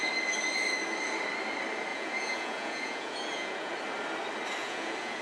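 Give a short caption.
Covered hopper cars of a potash freight train rolling past close by: a steady rumble and clatter of steel wheels on rail.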